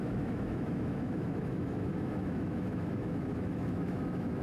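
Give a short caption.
Cabin noise of a Boeing 737-400 with CFM56 engines on final approach: a steady rush of engines and airflow with a faint steady whine that fades out.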